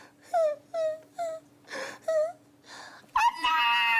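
A performer imitating a small child crying for a puppet: a string of short whimpering sobs, 'heuk, heuk', each falling in pitch, with breaths between them. About three and a half seconds in, a loud, drawn-out wail begins.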